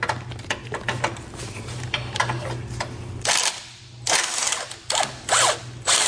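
Cordless impact wrench with a deep-well socket hammering loose 18 mm nuts on the bumper studs, in short rattling bursts that are loudest in the second half.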